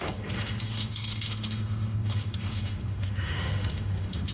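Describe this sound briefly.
Corrugated plastic wire loom being handled, cut and fitted over harness wires: scattered clicks, crackles and rattles.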